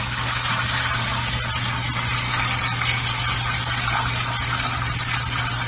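Liquid pouring steadily from a bottle into a cup.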